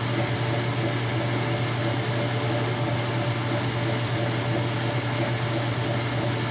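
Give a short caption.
Whirlpool-built direct drive top-load washer in its spin cycle, the motor and basket running at a steady spin speed with a constant hum.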